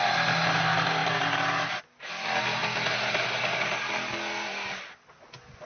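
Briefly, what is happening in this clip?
Jigsaw cutting through pallet-wood boards along a curve, running in three spells broken by two short stops.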